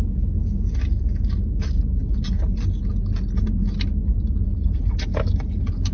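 A person biting into a thick burger and chewing it: scattered small clicks and smacks of chewing over a steady low hum.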